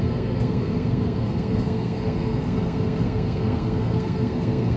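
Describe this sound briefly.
Steady cabin noise of an Airbus A320neo taxiing: its CFM LEAP-1A engines running at low taxi power with a constant hum and air hiss, heard from inside the passenger cabin.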